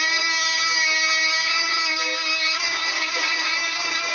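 Ryobi 18V cordless rotary tool running at high speed, its bit grinding into a plastic part, with a steady high whine that wavers a little as the bit bites.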